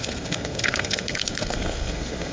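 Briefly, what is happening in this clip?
Sparse, irregular small clicks and crackles in short clusters over a faint steady hiss.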